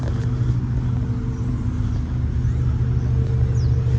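Engine running steadily at constant speed: a low drone with a steady pitched hum over it.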